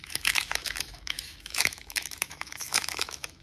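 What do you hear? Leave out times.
A plastic KitKat wrapper being torn open and unwrapped by hand.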